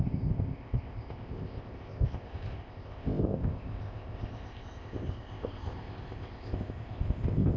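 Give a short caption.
Passing KiwiRail train.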